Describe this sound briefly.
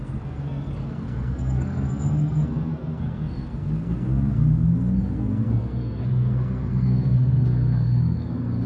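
City street traffic.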